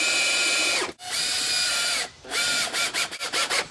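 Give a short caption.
Cordless drill driving screws into the aluminum hinge-side track of a storm door.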